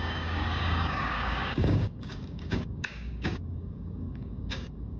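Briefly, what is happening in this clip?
Packing sneakers by hand: plastic wrap and tissue paper rustling and crinkling, and cardboard shoebox lids and flaps knocking and sliding, heard as many short separate sounds.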